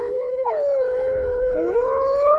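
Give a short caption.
A pack of grey wolves howling in chorus, several howls overlapping and gliding up and down in pitch.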